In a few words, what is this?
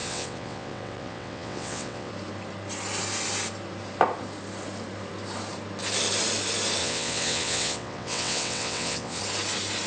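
scraping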